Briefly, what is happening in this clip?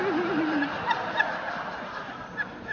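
Audience laughing after a joke.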